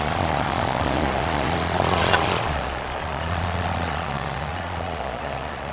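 Loram rail grinder working the track, with a steady low diesel drone under a harsh rushing noise from its grinding stones on the rail. There is a brief crack a little over two seconds in, and the rushing noise eases slightly after about three seconds.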